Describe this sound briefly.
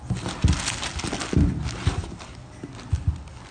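Handling noise of a sneaker and small plastic zip bags of spare laces: light crinkling and rustling of the bags, with two knocks.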